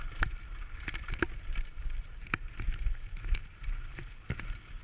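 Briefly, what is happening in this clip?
Mountain bike ridden fast downhill on a dirt trail: tyres rolling and rumbling over the ground, with frequent sharp knocks and rattles from the bike as it bounces over bumps.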